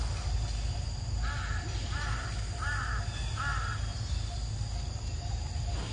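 A crow cawing four times in quick, evenly spaced succession, over a steady low rumble.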